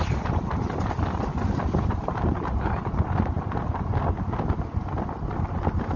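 Wind buffeting the microphone over the steady rumble and rattle of a moving vehicle on the road.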